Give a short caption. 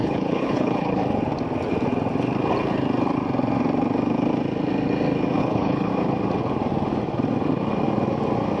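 Dirt bike engine under way from the rider's own helmet camera, its revs rising and falling with the throttle.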